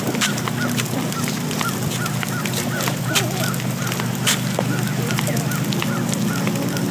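A bird calling in a run of short repeated notes, about three a second, that stops near the end, with scattered clicks from the camera being carried and a steady low hum underneath.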